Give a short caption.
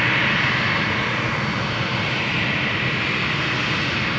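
Lockheed L-1011 TriStar's Rolls-Royce RB211 turbofans running on the ground, loud and steady: a high whine over a broad rush.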